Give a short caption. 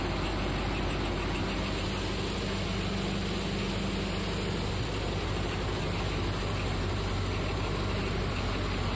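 Tractor diesel engine running steadily at an even speed.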